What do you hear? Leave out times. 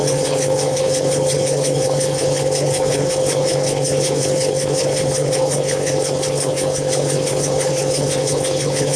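Model uniflow steam engine running on compressed air, its exhaust beating fast and evenly.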